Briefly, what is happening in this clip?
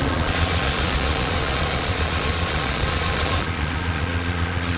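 Diesel locomotive of a stopped Amtrak Cascades train idling: a steady engine hum over a heavy, fluttering low rumble.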